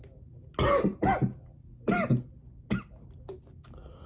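A man coughing about four times in a row, the first two coughs the loudest and the last one short.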